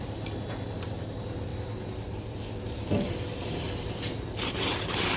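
A steady low mechanical hum, with a short burst of rustling noise near the end.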